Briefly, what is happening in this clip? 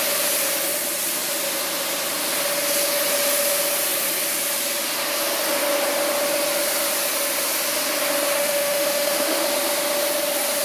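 Electric single-disc rotary scrubber running steadily, its motor giving a constant hum while the brush scrubs a foam-covered rug with a hissing swish that swells and fades as the machine is swept back and forth.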